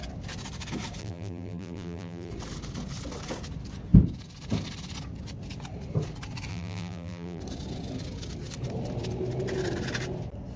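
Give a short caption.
Painted metal skateboard truck baseplates and hanger being hand-sanded with a piece of sandpaper: a scratchy rubbing that swells and fades stroke by stroke as the old paint is scuffed off before repainting. Light knocks as parts touch the mat.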